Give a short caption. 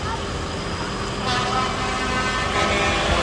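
Big farm tractors driving past close by, their diesel engines rumbling, and horns sounded several times.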